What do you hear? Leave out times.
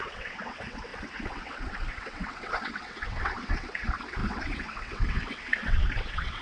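Water from a tiered stone fountain splashing and trickling into its basin, a steady spattering, with a few brief low thumps along the way.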